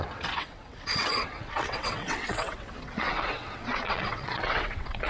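Footsteps crunching on a gritty dirt trail, a string of irregular steps over a low steady rumble; the sound cuts off abruptly near the end.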